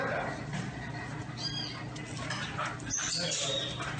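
Dogs at play, with short high-pitched squeaks about halfway through and again near the end.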